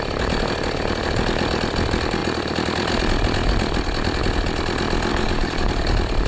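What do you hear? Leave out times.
Stihl MS 170 two-stroke chainsaw idling steadily.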